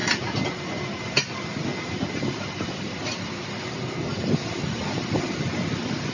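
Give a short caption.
Irregular metal clicks and clanks as a crankshaft is set into the chucks of a crankshaft grinder and the chuck jaws are adjusted and tightened, over a steady machinery hum.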